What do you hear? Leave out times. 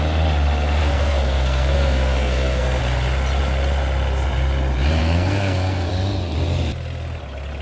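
Small homemade tractor engines running under load while driven through mud.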